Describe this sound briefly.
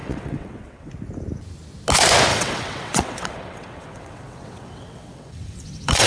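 Black powder cannon firing a lead cannonball.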